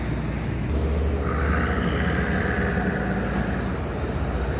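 Tugboat's diesel engine running hard under load, its low hum getting louder about a second in, with a higher rushing sound for a couple of seconds in the middle.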